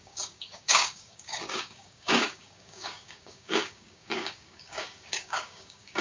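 A person biting into a slice of pizza and chewing it: a bite at the start, then short, irregular crunches and mouth sounds about twice a second.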